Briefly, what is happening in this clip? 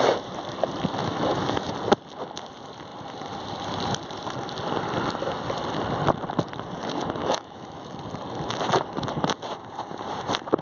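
Motorcycle riding on wet streets in light rain: engine and tyre hiss on the wet road, mixed with wind and raindrops on the microphone that give many scattered sharp ticks and an uneven, rising and falling level.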